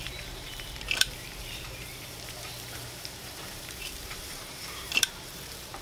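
Hash browns, bacon and pancake batter sizzling steadily on a hot Blackstone flat-top griddle. Two sharp clicks cut through, about a second in and again near the end.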